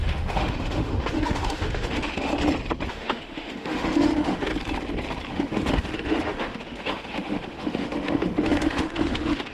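Downhill mountain bike riding over a dry, rocky dirt trail: tyres crunching on dirt and loose stones under a constant clatter of small knocks and rattles from the bike, with a low wind rumble on the microphone.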